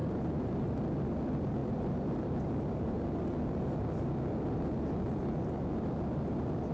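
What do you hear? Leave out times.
Jet airliner cabin noise in flight: a loud, steady low rumble of the engines and rushing air, heard from inside the cabin.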